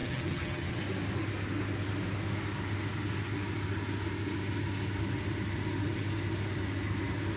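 Steady low machine hum under an even hiss, unchanging throughout.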